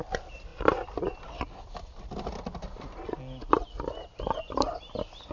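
A pig grunting and snuffling right up against the fence, in short, irregular grunts.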